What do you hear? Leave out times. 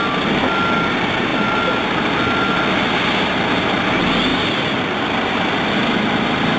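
Fire truck diesel engines running as the aerial platform truck pulls out, a dense steady engine noise throughout.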